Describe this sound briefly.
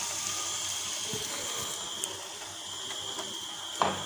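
Battered potato chop sizzling steadily as it deep-fries in hot oil in a kadai.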